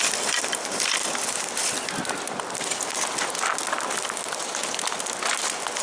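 Newly lit campfire kindling of pine needles, twigs and pine cones crackling, with frequent irregular sharp pops, the loudest about a second in.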